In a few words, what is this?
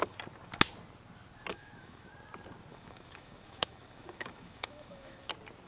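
twigs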